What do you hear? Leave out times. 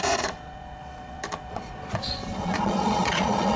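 Electric potter's wheel running with a steady hum while a metal trimming tool shaves the spinning clay.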